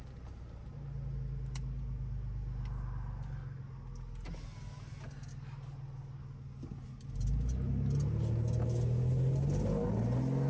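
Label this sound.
pickup truck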